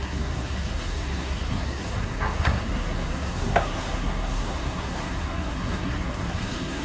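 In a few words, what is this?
heavy machinery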